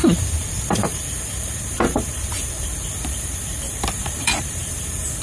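Cutlery clinking against plates now and then during a meal, a handful of separate sharp clicks. A steady high insect drone runs underneath.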